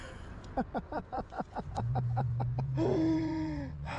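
A man laughing excitedly in quick breathy bursts, then letting out a long exclamation that falls in pitch. A steady low engine hum from a vehicle starts about one and a half seconds in.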